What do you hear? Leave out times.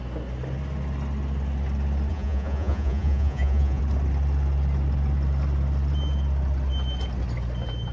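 Takeuchi TL130 compact track loader's 67 HP Yanmar diesel running steadily.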